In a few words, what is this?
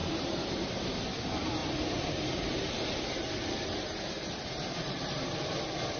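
jet engine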